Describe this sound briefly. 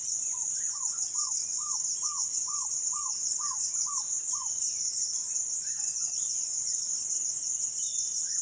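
African barred owlet calling.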